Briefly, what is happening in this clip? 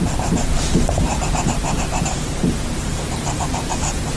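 Pencil rubbing back and forth on paper in many quick strokes, as in shading a sketch.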